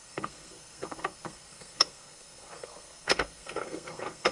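Irregular metallic clicks and taps of steel gears and a selector fork being worked by hand into a Triumph 4-speed gearbox shell, as the fork's roller is wiggled into the cam plate slot. The loudest is a cluster of clicks with a dull knock about three seconds in.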